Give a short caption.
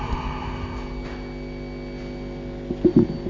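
Steady electrical hum of operating-room equipment, with a few soft clicks and knocks of metal surgical instruments being handled.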